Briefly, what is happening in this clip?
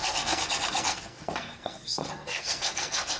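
Hand file rasping over a plastic part, grinding down a lumpy repair of hardened super glue and baking soda. Fast back-and-forth strokes in long runs, broken by a few short pauses.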